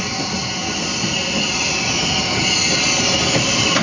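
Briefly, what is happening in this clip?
LMS Stanier Class 8F 2-8-0 steam locomotive passing close by: a steady hiss of steam and the rumble of wheels on the rails, growing louder as it draws near.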